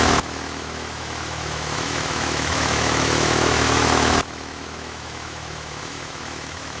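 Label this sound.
airplane engine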